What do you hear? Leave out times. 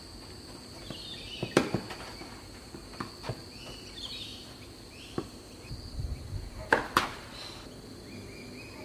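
Tennis rally.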